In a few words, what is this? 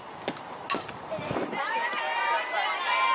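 softball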